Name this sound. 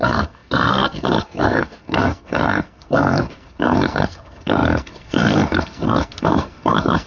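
animal chewing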